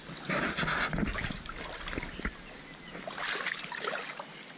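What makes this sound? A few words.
water splashing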